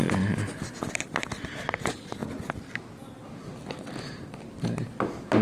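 Handling noises from a cardboard tablet box and its paper seal sticker being pulled open by hand: several sharp clicks and light rustles in the first few seconds, then only faint rustling.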